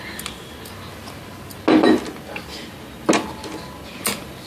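A utensil knocking against a metal baking tin while cake batter is spread in it: two sharp clinks about one and a half seconds in, then two more single clinks over the next couple of seconds.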